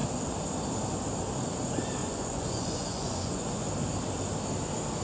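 Steady high-pitched chorus of insects, with faint even background noise.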